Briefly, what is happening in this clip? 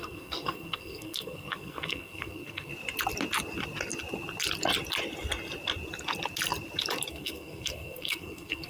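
A person chewing a mouthful of fish curry and rice close to the microphone, with frequent short wet smacks and clicks of the mouth.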